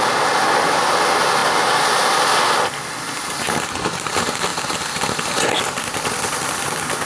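Shiny Star SH3005 ground fountain firework spraying sparks with a steady, dense hiss that drops away abruptly about three seconds in. Crackling and scattered pops follow as the fountain moves into its crackling effects, with one sharper pop near the six-second mark.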